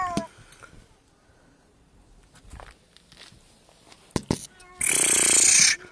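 A cat gives one short meow that falls in pitch, followed by a few faint knocks and, near the end, a loud breathy hiss lasting about a second.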